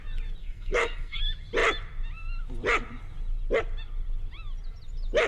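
A dog and a coyote facing off: about six sharp barks, roughly one a second, with high, wavering yips and whines in between.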